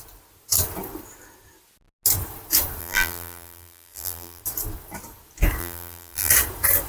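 Small paring knife cutting green chillies in the hand, pieces falling into a steel pressure cooker: about ten short, crisp clicks at uneven intervals.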